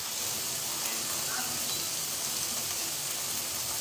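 Chopped onions and tomatoes frying in oil in a non-stick pan, giving a steady, even sizzle.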